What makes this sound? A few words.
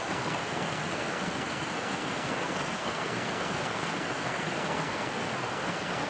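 stream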